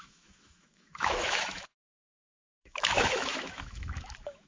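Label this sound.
fish splashing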